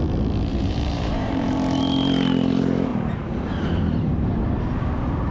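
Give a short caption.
Yamaha R15M's single-cylinder engine running steadily at cruising speed under a heavy rush of wind noise.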